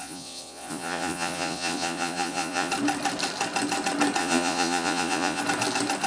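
1927 Singer 66K treadle sewing machine stitching through fabric, its mechanism clicking in a rapid, even rhythm. It starts quietly and picks up to a steady speed about half a second in.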